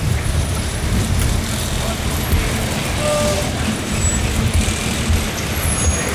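Low, uneven rumble of handling and wind noise on a camera carried while walking, with faint voices in the background.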